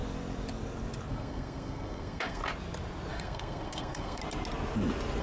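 Spoons and a drinking glass clinking against ceramic bowls and a table: scattered sharp clinks, the loudest about two and a half seconds in and a quick run of them about four seconds in, over a low steady rumble.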